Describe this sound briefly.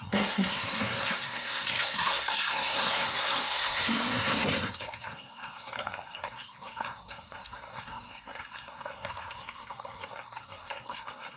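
Fish soup at a rolling boil in a pan, bubbling and popping steadily.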